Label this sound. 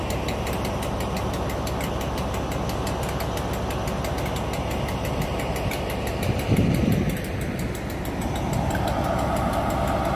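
locomotive engine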